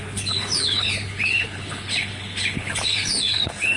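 Small birds chirping repeatedly, many quick high chirps that slide downward in pitch. There is a sharp click a little over three and a half seconds in.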